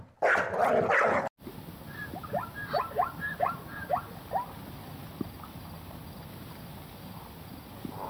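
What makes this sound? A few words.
dog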